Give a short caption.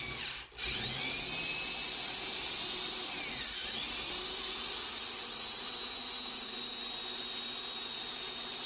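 Electric drill running steadily under load as it bores a large hole through a wooden 2x4.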